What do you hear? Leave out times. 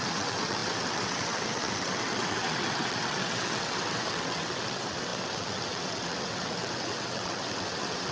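Water rushing over rocks at a small waterfall and rocky stream, a steady, even rush.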